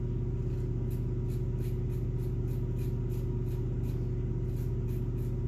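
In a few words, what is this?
safety razor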